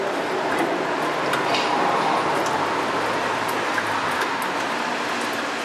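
Steady workshop background noise with a few faint metallic clicks as a rear brake caliper bracket is slid up and down to line up its bolt.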